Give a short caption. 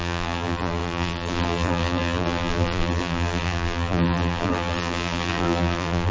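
Wind buffeting the microphone over the running engine of a small passenger ferry berthing, its propeller churning the water alongside the landing.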